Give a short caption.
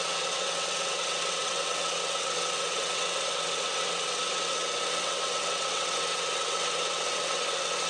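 MX-180D 7x12 mini metal lathe running at steady speed with a constant whine while a knurling tool rolls a knurl onto a small steel handle.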